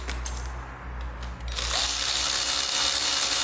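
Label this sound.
power drill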